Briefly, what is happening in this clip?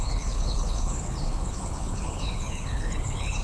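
Small songbirds singing, with high chirps and rapid trills coming and going, over a low steady rumble of outdoor background noise.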